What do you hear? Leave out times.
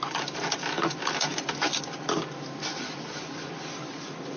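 Scattered clicks, knocks and rustles of clear plastic containers being handled, with bathing sand poured from a canister into a plastic hamster cage.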